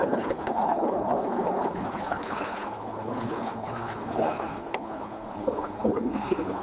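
Water gushing and gurgling through a drain during high-pressure sewer jetting, over the steady hum of the jetter's 13-horsepower engine.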